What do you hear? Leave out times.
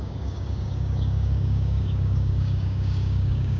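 SOCATA TB 10 Tobago's four-cylinder Lycoming piston engine and propeller running at low taxi power.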